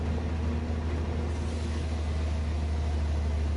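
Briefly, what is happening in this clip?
Large vertical band sawmill running with a steady, loud, low hum, its band blade cutting lengthwise through a big hardwood log as it is fed along the carriage.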